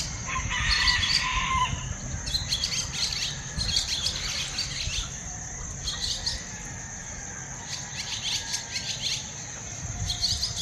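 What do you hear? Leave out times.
Many small birds chirping at dawn.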